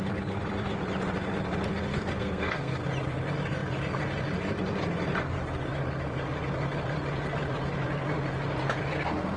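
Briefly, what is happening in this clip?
Bass boat outboard motor running at low speed, its pitch shifting a few times as the throttle is worked to drive the boat onto its trailer at the ramp.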